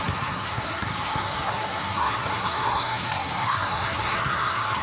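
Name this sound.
shoe squeak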